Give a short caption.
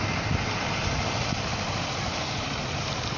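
Engines running steadily: a pickup truck and the motorised disinfectant sprayer it tows, spraying mist.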